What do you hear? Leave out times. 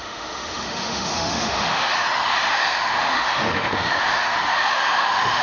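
Intercités passenger train of Corail coaches hauled by a BB 22200-class electric locomotive, approaching and passing at speed.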